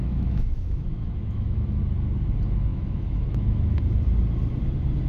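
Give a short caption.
Diesel railcar engine running steadily, a low hum heard from inside the passenger cabin.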